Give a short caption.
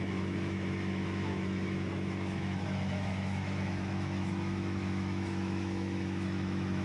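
Passenger jeepney moving along a road, heard from inside its open-sided cabin: a steady engine drone that holds an even speed, with wind and road noise.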